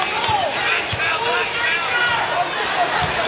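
Basketball sneakers squeaking on a hardwood court in repeated short chirps, with a ball being dribbled, as players move during live play.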